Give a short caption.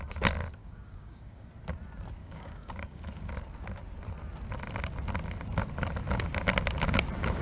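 Riding noise from a road bike.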